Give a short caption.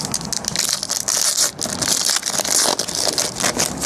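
Foil wrapper of a Panini Prizm baseball card pack being torn open and crumpled by hand.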